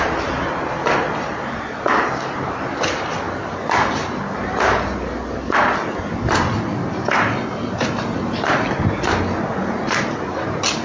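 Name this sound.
footsteps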